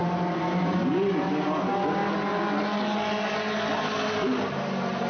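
A pack of Pro 4 racing trucks running together around an oval track, several engines sounding at once, their pitches sliding up and down as the trucks pass and work through the corner.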